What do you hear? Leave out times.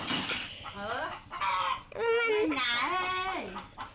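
Chickens calling: hens clucking and a rooster crowing.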